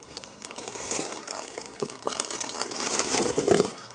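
Packaging of an electric-unicycle fast charger rustling and crinkling as it is handled, with scattered small clicks, growing louder toward three to four seconds in.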